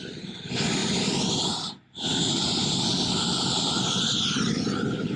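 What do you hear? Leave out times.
Propane roofing torch running in four blasts.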